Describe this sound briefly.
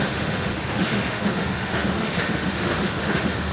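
Freight train of coal hopper cars rolling past: a steady rumble of steel wheels on rail, clicking over the rail joints, with a few louder high-pitched screeches.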